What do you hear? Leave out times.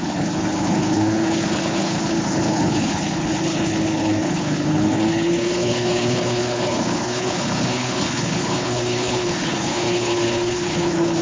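Snowmobile engine running as it is ridden along a snow track.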